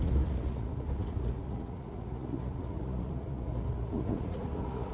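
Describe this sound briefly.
Inside a Mercedes-Benz Citaro 2 LE city bus, its Daimler OM 936 h diesel engine and ZF automatic gearbox working under load.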